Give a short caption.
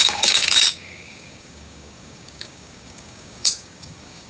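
Small hard tools clicking and clattering as they are handled: one sharp click.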